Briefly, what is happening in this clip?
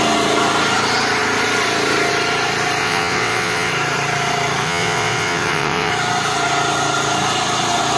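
Engine of a Kummucit KM840/14 sickle-bar meadow mower running steadily as it cuts tall grass.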